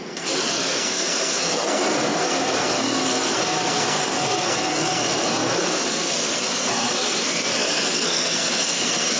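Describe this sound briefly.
Industrial plastics-processing machinery running.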